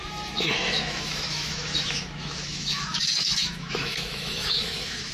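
Light handling noises as a cordless hammer drill is turned over in the hands: soft rustles and small clicks, the loudest about two-thirds through, over a faint low hum. A bird chirps faintly in the background.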